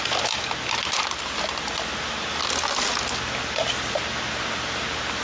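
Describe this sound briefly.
Robosapien toy robot moving its arms: small motors and plastic gears clicking and rattling in irregular bursts, over a faint low hum.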